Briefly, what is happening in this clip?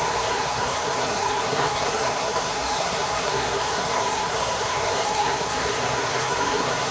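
Willis 500VS vertical milling machine running under power: a steady motor and gear whine holding several pitches.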